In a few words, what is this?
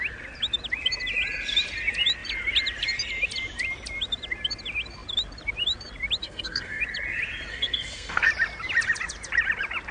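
bird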